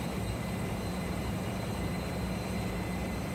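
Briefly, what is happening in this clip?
A hand-held power grinder running steadily with a constant hum and hiss as it cleans the head of a ship's main-engine exhaust valve.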